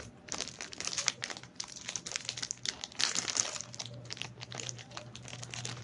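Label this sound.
snack wrapper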